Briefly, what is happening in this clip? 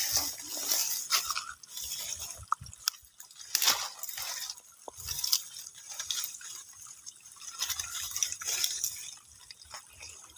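Water splashing and dripping in irregular bursts.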